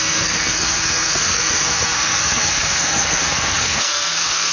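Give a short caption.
Spinning wire cup brush scrubbing rust off the cast-iron body of an antique meat grinder: a steady scratchy hiss over a faint motor hum, changing abruptly a few times.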